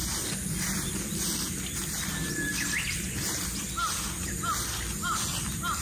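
A bird calling: a brief whistled note near the middle, then a run of short, evenly repeated notes about every half second through the second half, over a low steady background rumble.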